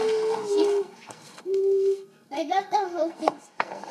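A child's voice: a drawn-out hum of about a second, a second shorter hum around the middle, then a few quick words.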